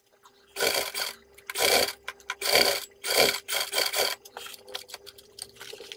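Fabric and lining pieces rustling and scraping as they are shifted and slid across the sewing machine bed, in about six short irregular bursts over a faint steady hum.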